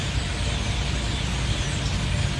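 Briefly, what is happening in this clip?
Steady road and engine noise of a moving car, heard from inside.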